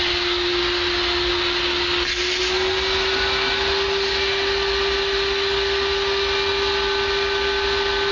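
Small shop vac running steadily with a whine, sucking the air out of a vacuum bag through its valve to form the vacuum. About two and a half seconds in, a click as the hose goes onto the bag's valve, and the whine rises a little in pitch.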